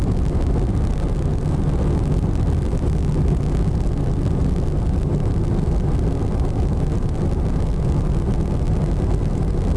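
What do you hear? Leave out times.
A car driving at a steady speed: a constant low rumble of road and engine noise.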